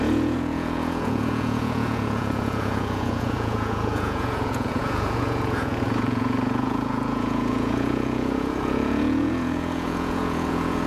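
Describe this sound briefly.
Suzuki DR-Z400SM's single-cylinder four-stroke engine running under way, its pitch rising and falling several times as the throttle opens and closes.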